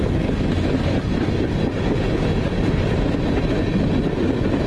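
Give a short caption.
Coal train hopper cars rolling past at speed: a steady, unbroken roar of steel wheels on the rails with a clickety-clack of wheelsets over the track, and faint high-pitched steady tones above it.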